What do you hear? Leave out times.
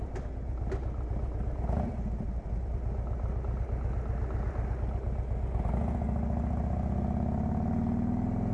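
Harley-Davidson Road King Classic's V-twin engine and exhaust running on the move.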